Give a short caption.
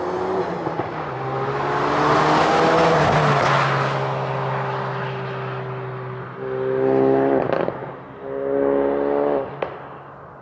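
2017 Ford Focus RS's 2.3-litre turbocharged EcoBoost four-cylinder revved while standing.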